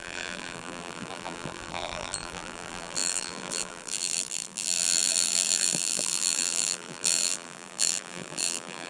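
Spinning reel's drag slipping and paying out line as a big hooked ray runs: a steady buzz that grows louder about four and a half seconds in, then comes in short spurts near the end.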